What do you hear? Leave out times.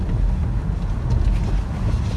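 Low rumble inside a Hyundai Ioniq electric car creeping over a paved filling-station forecourt.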